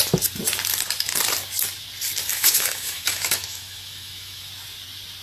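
Crinkling of plastic packaging handled by hand: a run of small sharp crackles that stops about three and a half seconds in.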